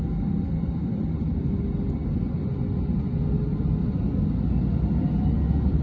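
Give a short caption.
Airbus A321-200 twin jet engines heard from the cabin, spooling up to takeoff thrust.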